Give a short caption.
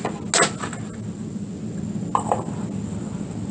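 Scattered light metallic clicks, taps and scrapes from small sheet-metal fuel pans of jellied fuel being handled and slid into place under small boilers, with a knife blade knocking against them, over a faint steady hum.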